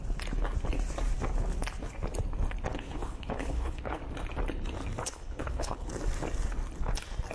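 Close-miked chewing and the crinkling of a paper tissue being handled: a dense, uneven run of small crackles and clicks.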